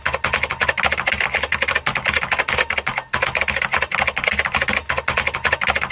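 Rapid, dense clicking and tapping, many clicks a second, like fast typing on a keyboard, cutting off suddenly near the end.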